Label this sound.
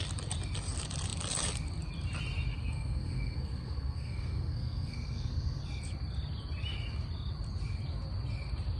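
insects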